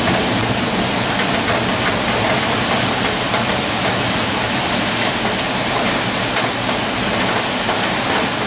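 Heavy downpour with hail drumming on roofs: a dense, steady rushing hiss with many small sharp hits of hailstones scattered through it.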